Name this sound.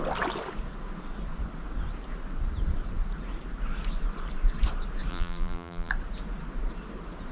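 paddle splashes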